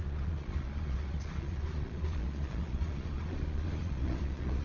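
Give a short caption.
Freight cars of a BNSF mixed freight train rolling past close by: a steady low rumble of wheels on rail, with a few sharp clacks from the wheels.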